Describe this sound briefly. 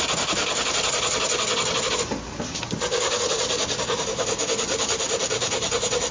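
Graphite pencil shading on sketchbook paper: rapid back-and-forth scribbling strokes in two long bouts.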